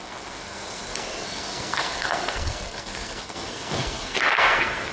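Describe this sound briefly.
A few light taps of a fork on a metal pan.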